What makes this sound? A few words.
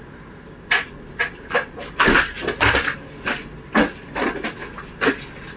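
clatter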